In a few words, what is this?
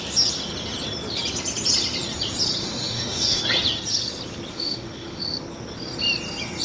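bird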